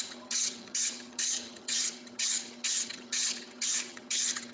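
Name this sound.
ratchet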